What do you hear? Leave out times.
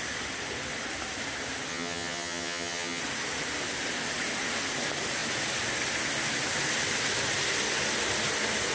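Water from a garden water feature splashing and rushing as a steady hiss.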